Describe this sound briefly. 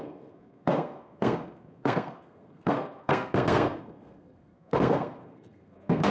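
A string of 10mm Auto pistol shots from a Glock 30 fitted with a Storm Lake 10mm conversion barrel, sharp loud cracks each with a short echoing tail.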